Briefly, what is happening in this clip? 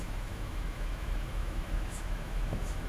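Marker drawing short lines on a whiteboard: faint, scattered strokes and ticks over a steady low hum.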